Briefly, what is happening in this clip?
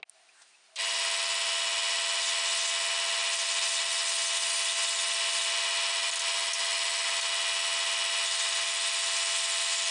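Electric scroll saw running steadily as it cuts balsa wood booms to length.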